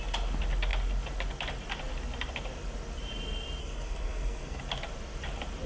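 Computer keyboard being typed on, irregular key clicks, over a steady low hum.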